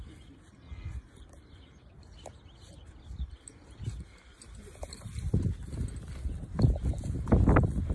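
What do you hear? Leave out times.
Heavy footsteps and movement of a large Holstein steer walking on grass.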